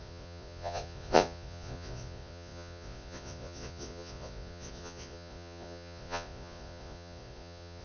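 Typing on a computer keyboard: a few scattered key clicks, one louder click about a second in, then a quick run of keystrokes around the middle.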